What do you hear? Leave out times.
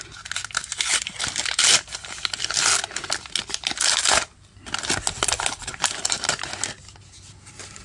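Foil wrapper of a Match Attax trading-card pack being torn open and crinkled by hand.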